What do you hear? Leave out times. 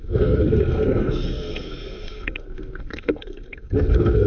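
Scuba diver breathing through a regulator underwater.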